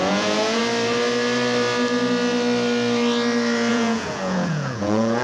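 Off-road 4x4's engine revved hard and held at high revs for about four seconds as it pulls the vehicle up out of a muddy rut. The revs then drop, and rise again briefly near the end.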